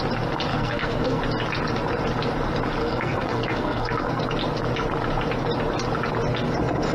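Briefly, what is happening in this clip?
Breaded fish nuggets deep-frying in hot oil: a steady bubbling sizzle full of small crackles.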